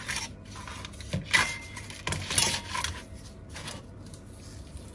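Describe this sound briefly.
Handling noise from an iPad display panel being lifted, set down and turned over.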